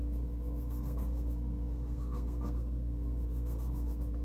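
Pencil sketching on paper: a run of short, faint scratchy strokes as lines are drawn, over a steady low hum.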